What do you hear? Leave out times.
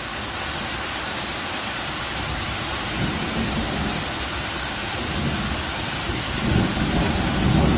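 Heavy rain falling steadily on trees, with low rolls of thunder.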